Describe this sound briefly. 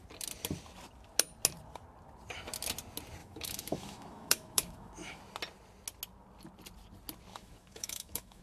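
Torque wrench and socket tightening a car's wheel nuts: irregular sharp metallic clicks and clinks as the wrench is worked and moved from nut to nut.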